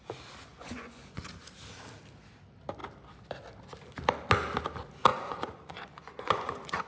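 Corrugated cardboard box flaps being folded open and handled by hand: scraping, rustling and light knocks of cardboard, sparse at first and busier and louder from about halfway through.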